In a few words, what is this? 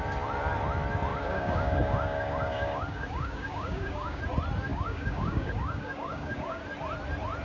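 siren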